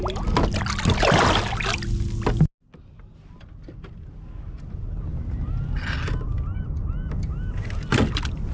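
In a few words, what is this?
fish splashing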